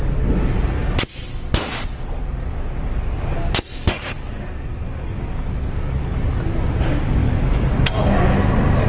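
Sharp knocks or clicks in pairs about half a second apart, twice in the first half and once more near the end, over a steady low hum.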